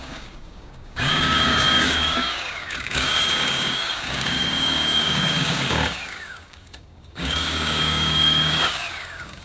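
Old Timer electric fillet knife cutting a crappie, switched on in three bursts of a steady motor whine, the pitch falling away each time the trigger is let go.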